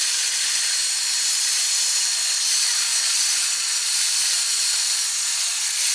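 Steady high hiss, even in level, with no motor hum and no cutting sound in it.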